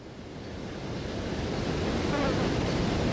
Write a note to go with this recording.
Recording in a small meadow and a fly became enamored with the mics. WLD 2013